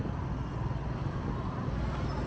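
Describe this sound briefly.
City street traffic: motorbike, tuk-tuk and car engines running past.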